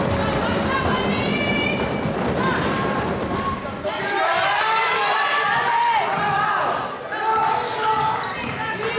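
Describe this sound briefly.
A basketball bouncing on a hardwood gym floor amid the voices of players and spectators echoing in the gym, with a few brief high squeaks.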